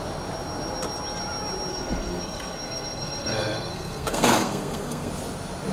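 Steady background noise with faint voices, broken about three-quarters of the way through by one short, loud rush of noise.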